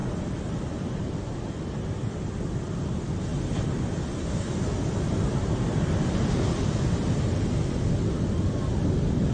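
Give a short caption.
Ocean surf breaking on a sandy beach.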